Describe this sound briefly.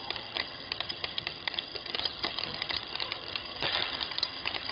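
Open wood fire crackling, with irregular sharp pops and snaps, some much louder than the rest.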